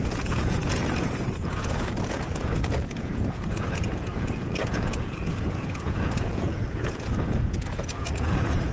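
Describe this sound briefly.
Mountain bike descending a rough dirt trail, heard from a camera riding along: a steady rumble of tyres on dirt with many sharp clattering knocks from the bumps, and wind on the microphone.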